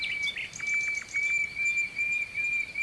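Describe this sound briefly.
Countryside ambience of birds chirping and trilling, with a steady high thin buzz behind.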